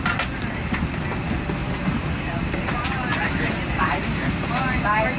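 Steady low rumble of airliner cabin noise, with a couple of sharp clicks about half a second in and people talking from about halfway through.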